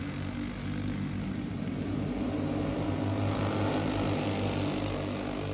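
Engines of a pack of quarter midget race cars running laps together, a dense steady drone of several small engines that grows louder as the cars come past about three to four seconds in, then eases off.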